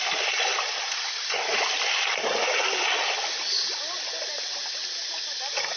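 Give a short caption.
Water splashing and sloshing as a monkey swims in a shallow pool.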